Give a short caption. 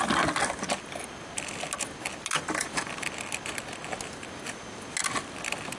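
Hand plumbing work on PEX tubing in an open stud wall: scattered knocks, clicks and short rattles as the tubing is handled, clipped and fastened to the wood framing.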